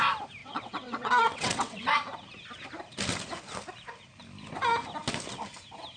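Chickens clucking in short, scattered calls, with a few sharp knocks among them.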